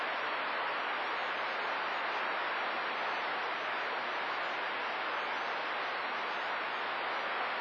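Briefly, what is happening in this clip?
CB radio receiver's steady static hiss on channel 28 (27.285 MHz): open-channel noise with no station coming through, the signal meter at rest.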